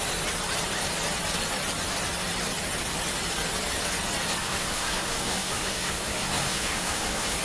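A loud, dense, steady wash of noise with a low rumble underneath: many video soundtracks layered on top of one another until no single sound stands out.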